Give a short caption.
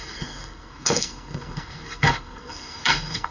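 Knife cutting up onions on a chopping board.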